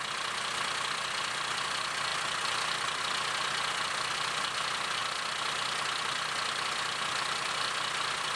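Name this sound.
truck engine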